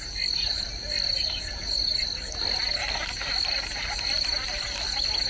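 Insects trilling: a high, steady trill that pulses on and off over and over.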